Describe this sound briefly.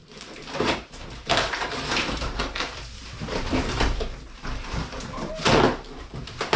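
Large cardboard box being unpacked: a box cutter slitting the packing tape, tape peeling and flaps scraping and rustling in irregular bursts.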